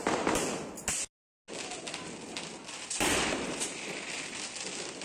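Firecrackers going off repeatedly: many sharp cracks and pops, broken by a brief silent gap about one and a half seconds in.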